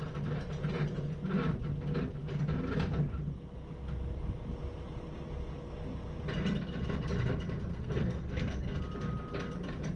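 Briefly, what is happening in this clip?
Heavy machinery running with a steady low rumble, over repeated metal clanking and rattling.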